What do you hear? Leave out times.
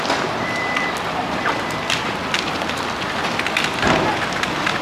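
A vehicle's reversing alarm beeping.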